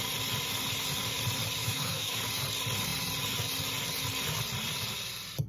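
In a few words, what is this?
hand mixer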